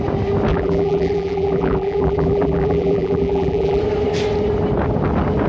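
Old Indian Railways suburban EMU train on the run, its single-phase traction motor equipment giving a steady whine that creeps slightly up in pitch, over wind on the microphone and occasional clacks of the wheels on the rails.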